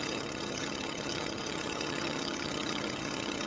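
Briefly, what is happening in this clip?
Small single-cylinder four-stroke Honda-clone engine on a longtail mud motor, running under way through an SPS aftermarket exhaust header.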